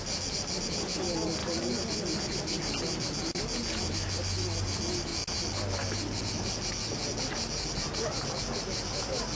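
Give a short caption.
A steady, high-pitched chorus of insects, a rapid pulsing chirr that carries on without a break.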